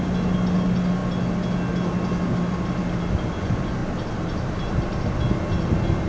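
Steady low rumble and hum of a coal train's hopper cars at a grade crossing, heard from inside a car waiting at the crossing.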